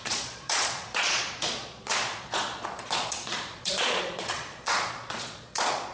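Several people sitting in a circle clapping their hands in a steady beat, about two claps a second, with an occasional extra clap between the beats.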